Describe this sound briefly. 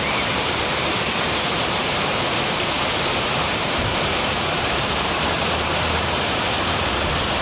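Heavy rain mixed with hail falling steadily on the street and parked cars, a dense even hiss.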